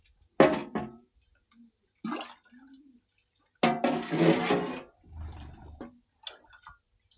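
Water splashing and sloshing in several short bursts, the longest and loudest lasting about a second near the middle.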